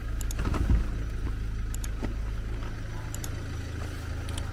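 Steady low rumble of a car's engine and running gear, heard from inside the taxi's cabin. There is a single thump about a second in and a few faint clicks.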